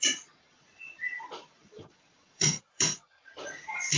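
Four short, sharp clicks, spaced out with quiet between them, two of them close together near the middle.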